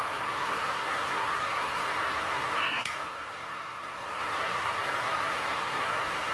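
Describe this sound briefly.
Multipro GG-3900 gasoline generator running steadily.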